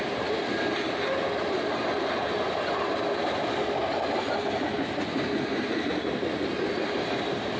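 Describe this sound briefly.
Norfolk Southern manifest freight train's tank cars rolling past: a steady rumble and rattle of steel wheels on the rails, with clickety-clack over the rail joints.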